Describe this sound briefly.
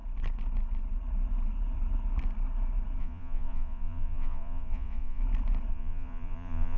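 Mountain bike descending fast on a rough dirt road: a steady low rumble of wind on the camera's microphone and tyres crunching over dirt and stones, with frequent sharp rattles and clacks as the bike jolts over rocks.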